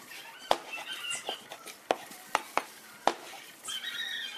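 Meat cleaver chopping raw chicken on a round wooden chopping board: about five sharp chops at uneven spacing.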